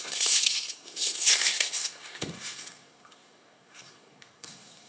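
Dry, papery onion skin being peeled and torn off by hand, crinkling and tearing in two bursts over the first two seconds. A single thump follows about halfway, then a few faint knife cuts through the onion onto a plastic cutting board near the end.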